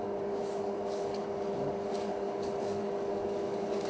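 African elephant browsing in the bush: leaves rustling and twigs snapping in a few short crackles, over a steady hum.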